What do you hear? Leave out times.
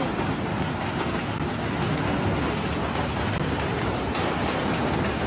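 Hailstorm with heavy rain: hailstones and rain striking the ground and nearby surfaces, a dense steady rush of noise dotted with many small sharp impacts.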